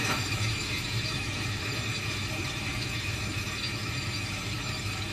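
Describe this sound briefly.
Steady hiss from a lit gas stove burner under a pan of raw chicken.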